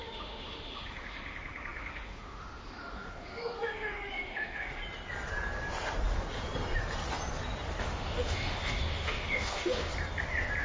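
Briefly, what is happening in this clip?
Songbirds chirping and singing, with short calls scattered throughout, over a steady low rumble.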